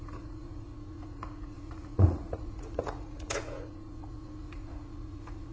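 Laptop parts and a parts tray being handled and set down on a wooden desk: a dull knock about one and a half seconds in, then a few sharper clicks over the next second and a half, with a steady hum behind.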